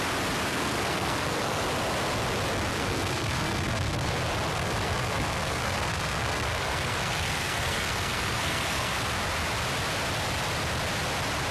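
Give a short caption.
RS-25 liquid-hydrogen/liquid-oxygen rocket engine firing on a test stand: a loud, steady, even roar of noise with no change in level.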